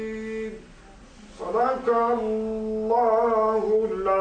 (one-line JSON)
{"title": "Trauerfeier/Moarning ceremony, Hamburg, Steilshoop", "latitude": "53.61", "longitude": "10.02", "altitude": "15", "timezone": "GMT+1"}